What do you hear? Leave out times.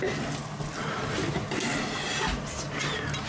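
Chef's knife sawing through the glazed bacon crust of a bacon bomb on a wooden cutting board: a low scraping, rasping noise with a few light clicks.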